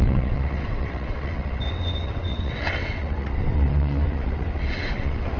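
125cc motorbike running slowly in city traffic: a steady low engine and road rumble. There is a faint high whine for about a second near two seconds in, a swell in the low hum around four seconds, and two short clicks.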